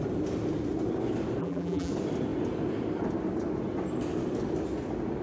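A loaded trolley's hard wheels rolling over a rough concrete floor: a steady rumble with small rattles and clatters.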